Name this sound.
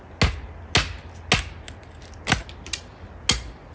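hatchet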